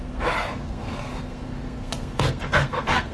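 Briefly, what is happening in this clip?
Kitchen knife cutting through the stems and root base of a cluster of shimeji mushrooms onto a wooden cutting board, in a run of short cuts with pauses between.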